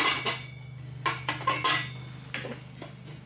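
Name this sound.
metal tubes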